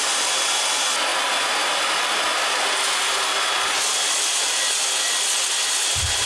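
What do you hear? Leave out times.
Small vertical band saw running steadily while cutting a metal bracket piece fed by hand. A faint steady whine runs under the cutting noise, and the cutting sound changes a few times as the piece is worked.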